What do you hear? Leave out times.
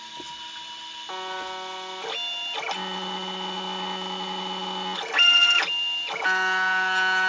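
Stepper motors of a WorkBee CNC machine moving the router through a touch-probe routine.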